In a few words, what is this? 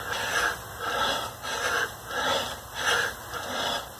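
breathing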